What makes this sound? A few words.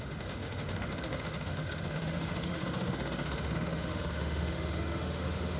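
boat engine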